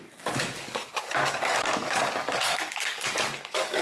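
Packaging being handled and unwrapped, with dense crinkling and crackling that starts about half a second in and runs almost to the end.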